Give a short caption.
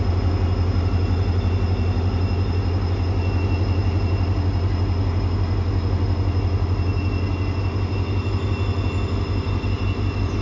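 Diesel locomotive engine throbbing steadily as it hauls a passenger train slowly out, with the coaches rolling past. The rumble eases off a little as the train draws away.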